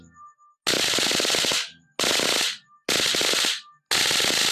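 Electric-shock flashlight (stun-gun torch) firing its high-voltage spark, a loud rapid electric crackle of arcing. It comes in repeated bursts of about a second each with short pauses between.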